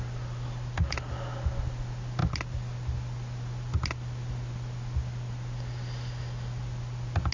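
Computer mouse clicking: four quick double clicks, a second or more apart, over a steady low hum.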